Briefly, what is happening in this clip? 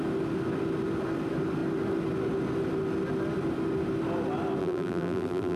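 Boeing 737-400's CFM56-3 jet engines, heard from the cabin over the wing, running steadily at low power as the plane taxis. They make a constant two-note hum over a rumble.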